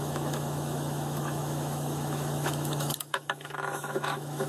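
A steady low hum, then about three seconds in a few sharp metal clinks and smaller ticks as a U-bolt and its nuts are fitted around a PVC pipe.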